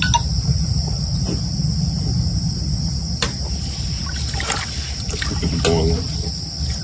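Water sloshing and splashing softly in a pot as a slaughtered chicken is swished around in scalding water to loosen its feathers, with a few small splashes along the way. A steady low rumble and a constant high insect drone sit underneath.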